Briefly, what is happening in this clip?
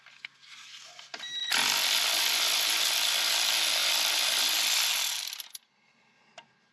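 Impact wrench running on the front brake caliper bolts to undo them.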